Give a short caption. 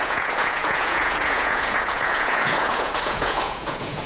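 Audience applauding.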